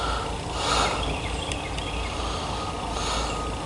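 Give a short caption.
Distant diesel locomotives of an approaching freight train: a low, steady rumble with a faint hiss.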